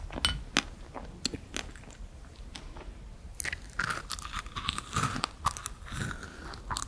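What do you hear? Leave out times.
Freeze-dried strawberries being bitten and chewed: crisp, crackling crunches coming in bunches.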